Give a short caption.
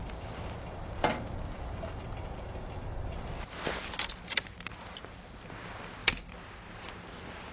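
Wood fire crackling in a small stainless-steel camp wood stove: irregular sharp pops over a steady low rumble.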